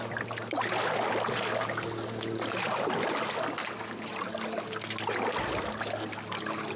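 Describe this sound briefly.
Canoe paddle strokes in sea water.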